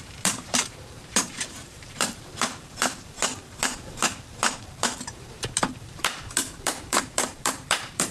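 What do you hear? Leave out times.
Hand hammer striking red-hot steel prongs on a steel stake anvil.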